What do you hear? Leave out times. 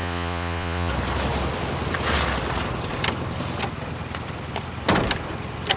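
Engines of a convoy of military motorcycles with sidecars and a staff car running, a steady low rumble.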